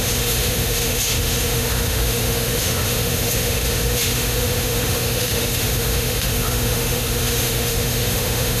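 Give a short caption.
Irregular small clicks and scrapes of chopsticks on a ceramic plate as a man eats noodles, over a steady low electrical hum.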